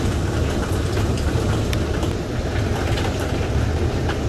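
Hurricane rain and gusting wind: a steady low rumble of wind under a hiss of heavy rain, with scattered drops ticking throughout.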